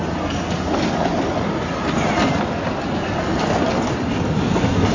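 Narrow-gauge (760 mm) train's open passenger wagons rolling along the track: a steady rumble with light clicking from the wheels over the rails and a few faint short wheel squeals.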